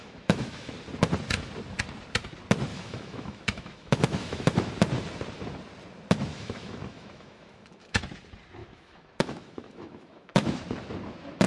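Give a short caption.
Aerial fireworks shells bursting in the sky.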